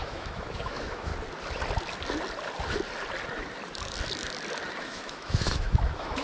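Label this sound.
stream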